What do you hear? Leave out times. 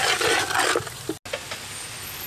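Metal ladle stirring raw chicken pieces and seasoning in a large metal pot.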